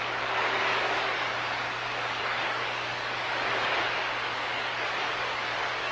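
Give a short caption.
CB radio receiver on 27.025 MHz (channel 6) hissing with open-channel static and no one talking, the hiss swelling and fading slightly, over a steady low hum.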